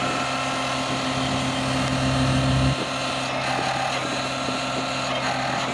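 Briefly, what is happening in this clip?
The John Deere 997 ZTrak's Yanmar three-cylinder diesel engine running steadily.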